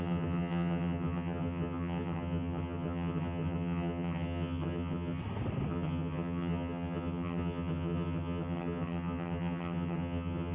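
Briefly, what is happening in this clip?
Steady running noise of a MEMU passenger train heard from an open coach window, wheels and wind rushing.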